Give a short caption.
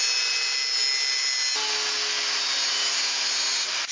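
Corded angle grinder with a wire wheel running at steady speed, scrubbing paint off an aluminium bike frame.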